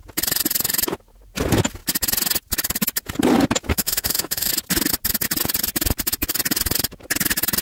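MIG welding arc crackling on car-body sheet steel in short stop-start bursts, as a patch is stitch-welded into a rusty rocker panel; there is a longer pause about one and a half seconds in and another near the end.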